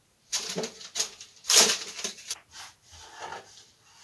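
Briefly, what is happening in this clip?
Cauliflower being snapped apart by hand and cut into florets with a knife on a wooden cutting board: a run of crisp clicks, cracks and knife taps.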